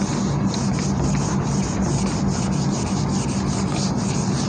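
Whiteboard duster rubbing back and forth over a whiteboard, wiping off marker writing: a steady scrubbing sound of felt on the board.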